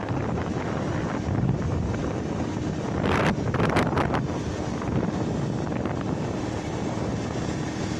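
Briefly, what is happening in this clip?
Engine of a moving road vehicle running steadily with a low hum, with wind rushing over the microphone.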